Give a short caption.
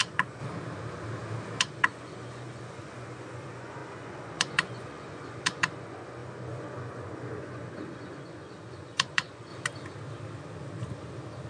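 Push buttons on an iMAX B6 balance charger clicking as they are pressed, about a dozen sharp clicks, singly or in quick pairs, over a steady low hum.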